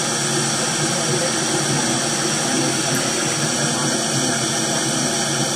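Steady hiss with a faint, even hum underneath.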